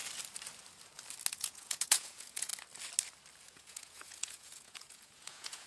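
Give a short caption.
Dry twigs rustling and snapping as a handful is broken up and laid onto burning birch bark in a metal fire pit, with sharp cracks scattered throughout.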